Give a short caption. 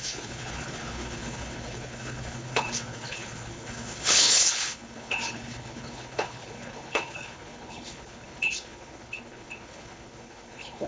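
Aluminium stovetop pressure cooker heating on a gas burner, over a steady low hum.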